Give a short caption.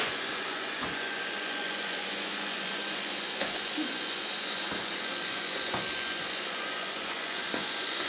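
Robot vacuum cleaner running steadily.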